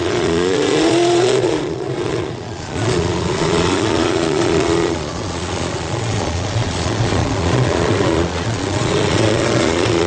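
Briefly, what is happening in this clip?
Demolition derby cars' engines revving hard and easing off again and again, several cars running at once over a steady rumble.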